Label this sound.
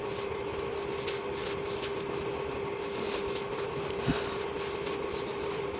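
dirt crumbling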